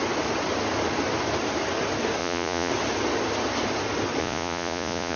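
OO gauge model trains running around the layout, including a long rake of freight wagons: a steady running noise of wheels on track, without distinct clicks.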